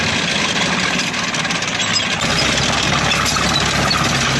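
BMP-1 infantry fighting vehicle's V6 diesel engine running steadily as the tracked vehicle drives, a low hum under a noisy wash. The sound grows louder about halfway through.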